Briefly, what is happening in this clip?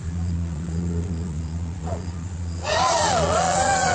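A dog whining in a series of high calls that rise and fall.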